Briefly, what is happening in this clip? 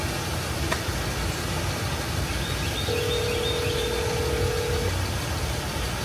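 Telephone ringback tone heard through a phone's speaker.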